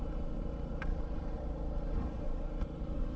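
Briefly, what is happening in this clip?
Motorcycle engine running steadily as the bike cruises along the road, with a constant low rumble of engine and road noise.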